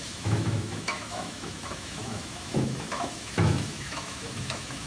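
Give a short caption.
Meat frying and sizzling in aluminium pans as it is stirred, with the spatula knocking and scraping against the metal now and then.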